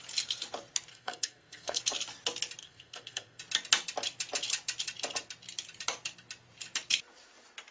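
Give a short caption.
Metal clicking and rattling of racket-stringing clamps, pliers and string being handled on a stringing machine: a dense run of clicks.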